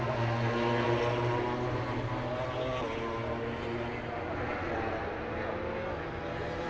British Motorcycle Grand Prix 2018 ... moto grand prix ... free practice four ... maggotts ... lavalier mics clipped to baseball clap ...